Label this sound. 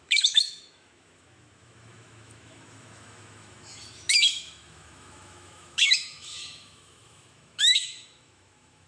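lovebird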